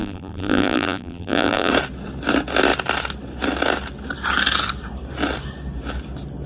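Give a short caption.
Charcoal being bitten and chewed close to the microphone.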